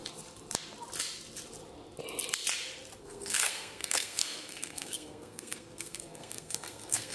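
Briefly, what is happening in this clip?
Plastic wrapping crinkling and crackling in irregular bursts as a small toy's packaging is handled and opened by hand.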